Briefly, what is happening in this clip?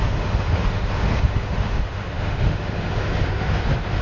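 Motorcycle travelling at motorway speed: a steady low rumble of engine and road noise under wind rushing over the microphone.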